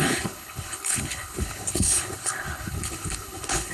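Phone being handled and set down by hand: scattered knocks, bumps and rustling against the microphone. The loudest bump comes about two seconds in, with another strong one near the end.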